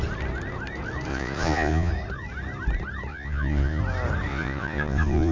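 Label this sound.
siren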